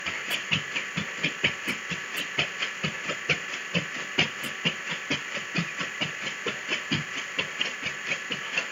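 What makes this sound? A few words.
footsteps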